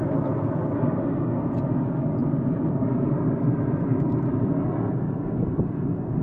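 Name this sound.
engine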